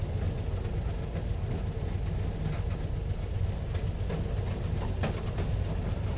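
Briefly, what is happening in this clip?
A railroad track motorcar (speeder) running slowly along the rails, heard from inside its cab: a steady engine drone with occasional clicks from the wheels over rail joints.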